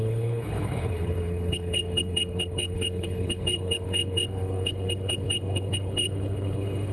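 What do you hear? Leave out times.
Motorcycle engine running at slow parade pace.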